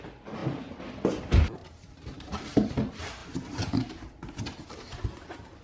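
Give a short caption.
A cardboard box being handled and opened: scattered rustling, scraping and knocking as its flaps are folded back.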